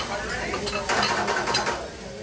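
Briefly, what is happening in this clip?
Metal spatula and scraper working a hot steel teppanyaki griddle: a quick run of sharp metallic clicks, taps and scrapes.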